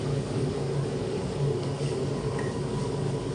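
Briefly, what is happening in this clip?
A steady low motor hum.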